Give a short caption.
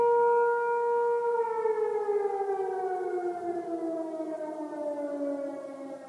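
Sentry 3V8-H electromechanical outdoor warning siren sounding its daily noon test.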